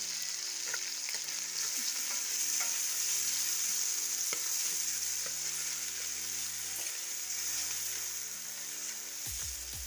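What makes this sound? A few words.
frying food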